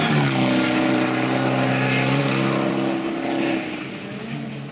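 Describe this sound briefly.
Fiat Abarth 500 R3T rally car's turbocharged 1.4-litre four-cylinder engine at full throttle, its pitch climbing and dropping through gear changes.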